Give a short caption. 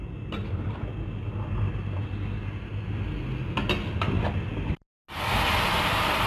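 Metal spoon stirring raw chicken pieces in a kadhai, clinking against the pan a few times.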